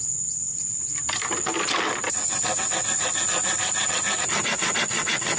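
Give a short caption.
Bamboo pole being sawn by hand with a blade.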